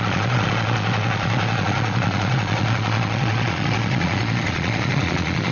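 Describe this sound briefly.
Stationary engine driving a sawmill band saw through V-belts and a pulley, running steadily with a low hum.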